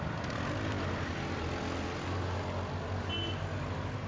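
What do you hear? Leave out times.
A motor vehicle's engine running steadily, with road and wind noise on the microphone.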